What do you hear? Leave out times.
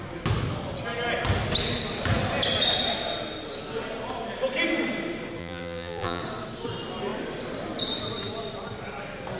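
A basketball dribbled on a hardwood court amid short high sneaker squeaks and indistinct shouting from players, all echoing in a large gymnasium.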